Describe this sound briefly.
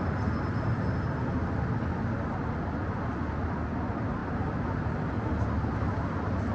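Steady downtown street ambience: traffic running by with a low murmur of voices, easing off slightly over the stretch.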